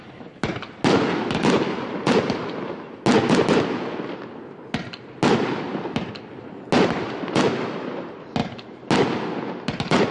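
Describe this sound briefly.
Firework battery (a 418-shot compound cake) firing.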